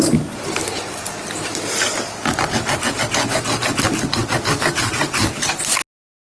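Plastic bleach-bottle mould being peeled and torn in strips off a cured cement vase: rapid crackling and rubbing of the plastic against the cement, with one sharp knock about half a second in. The sound drops out briefly near the end.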